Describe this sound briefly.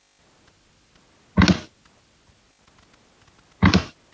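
Computer mouse clicking.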